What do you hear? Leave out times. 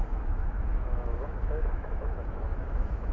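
Steady rumble of jet airliner engines as the aircraft runs through its takeoff roll.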